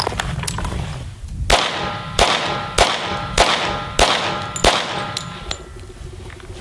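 Handgun fired six times in quick succession, evenly spaced about two-thirds of a second apart, shooting defensive duty ammunition.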